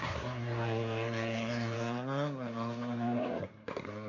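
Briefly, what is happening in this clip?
Rally car engines revving hard on a special stage, the pitch climbing and dropping again and again with gear changes and throttle lifts, with tyres squealing on some of the corners.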